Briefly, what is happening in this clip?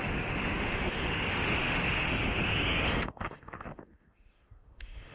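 Loud, steady rush of big whitewater rapids with waves crashing over a kayak, heard close up from a camera on the boat.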